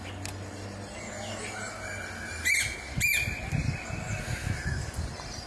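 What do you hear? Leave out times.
A large black crow-like bird calling loudly.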